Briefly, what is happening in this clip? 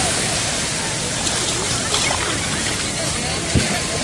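Surf breaking and washing over the sand, with wind on the microphone and voices in the background.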